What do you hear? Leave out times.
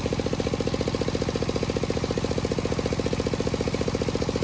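Large circular table saw ripping a long teak beam lengthwise, its drive engine running steadily and pulsing under the load of the cut.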